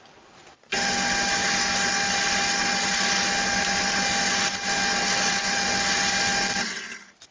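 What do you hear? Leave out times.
Scattered clicks and knocks of tools and parts being handled on a workbench.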